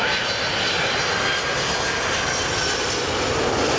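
Boeing 767 airliner on final approach, its jet engines running overhead as a loud, steady rushing noise with a faint high whine over it.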